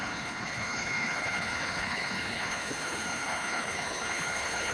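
Eachine E130 flybarless RC helicopter in flight: the steady whine of its electric motors and spinning rotor blades, drifting slightly up and down in pitch.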